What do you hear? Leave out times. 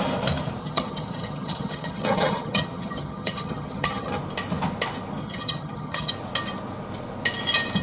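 A spatula scraping and tapping against a plate and the rim of a frying pan as cabbage and pork are pushed off the plate into the pan.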